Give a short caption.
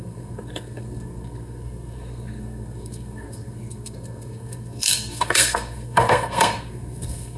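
Kitchen containers and utensils being handled.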